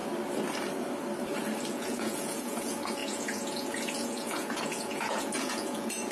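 Mutton patties deep-frying in hot oil in a pan, a steady sizzle, with a metal spoon clicking against the pan now and then as it moves them.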